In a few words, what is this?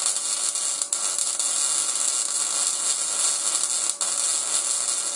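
welding arc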